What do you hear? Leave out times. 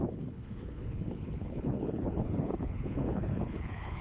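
Wind rumbling on a handheld phone's microphone outdoors, with a steady low rumble, short low knocks and three louder hissing swells.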